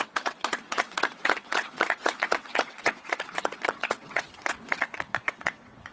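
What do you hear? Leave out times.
A few people clapping their hands close by.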